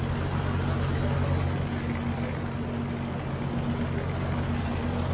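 Helicopter engine and rotor running, a steady low drone.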